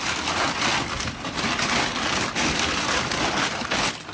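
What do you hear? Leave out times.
A rusty steel crosscut saw blade clanking and knocking against cardboard in a run of sharp knocks.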